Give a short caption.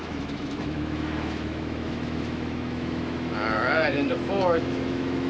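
A 1968 BMW 1600's 1.6-litre four-cylinder engine heard from inside the cabin as the car accelerates through the gears of its four-speed manual.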